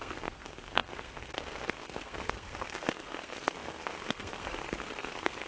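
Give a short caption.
Heavy rain falling steadily, with many sharp individual drop hits.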